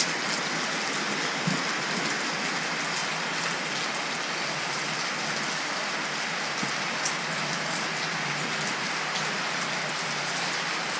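Steady hiss of rain falling during a storm, with a couple of sharp taps near the start and a soft knock about one and a half seconds in.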